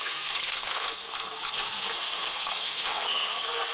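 Steady rushing hiss with many scattered sharp clicks and crackles, over a faint low hum.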